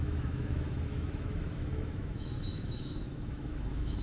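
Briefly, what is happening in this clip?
Road traffic running along a highway: engine rumble and tyre noise from passing vehicles, motorcycles among them.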